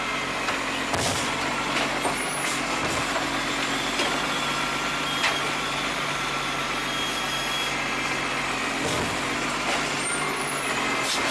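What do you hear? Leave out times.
Iveco Acco side-loader garbage truck running at the kerb while its hydraulic arm lifts and tips recycling bins, with a steady whine from the hydraulics. Several sharp knocks and clatters from the bins and the load come through.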